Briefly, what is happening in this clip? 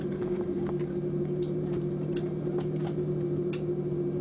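Cabin noise inside an Airbus A330-300 moving on the ground.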